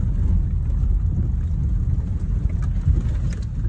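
Steady low rumble of a car driving on an unpaved road, heard from inside the cabin, with a few faint ticks from the tyres on the rough surface around three and a half seconds in.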